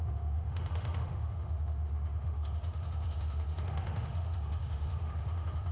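Deep, steady rumble of the Mirage volcano show's eruption effect. A rapid crackling joins briefly about half a second in and again from about two and a half seconds in.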